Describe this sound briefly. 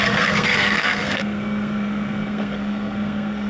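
Backhoe loader's engine running steadily, with two spells of louder harsh cracking and grinding as the stump crusher attachment works into a tree stump.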